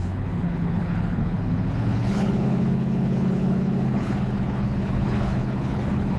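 1968 Ford Galaxie driving along a city street, heard from inside the cabin: a steady engine hum with road and wind noise. The engine note steps up a little about two seconds in.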